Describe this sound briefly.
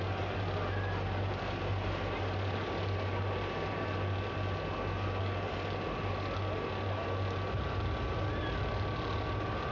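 A motor running steadily: a loud low drone with several constant higher tones over it.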